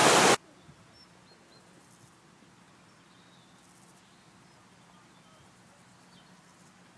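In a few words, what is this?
weir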